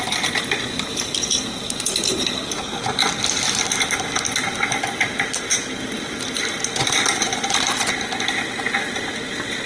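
Sped-up sound of a screwdriver driving the gearbox cover screws into a KitchenAid stand mixer's metal gear housing: a quick, busy run of small clicks, taps and scrapes of metal tool on metal.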